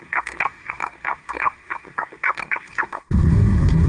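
A quick, irregular string of short, high chirps, each dropping in pitch, about four a second. They stop a little after three seconds in, and a low, steady hum with hiss takes over.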